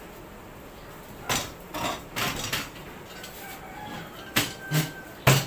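Plastic folding table with metal legs knocking and clattering as it is handled and turned upright: a quick run of sharp knocks about one and a half seconds in, then a few heavier thumps near the end.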